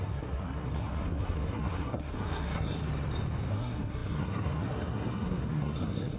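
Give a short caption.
Honda Beat scooter's single-cylinder engine running under way through town traffic.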